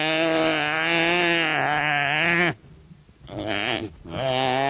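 Animal bleating: one long, wavering bleat of nearly three seconds, then a short call about a second later, and another long bleat starting just before the end.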